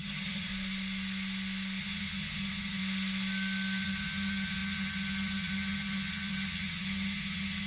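Haas VF-3 CNC vertical mill cutting aluminium with an end mill under flood coolant: a steady hum from the spindle and cutter over the hiss of spraying coolant, with a low rumble swelling up three times.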